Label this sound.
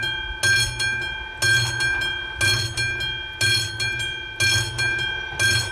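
crossing bell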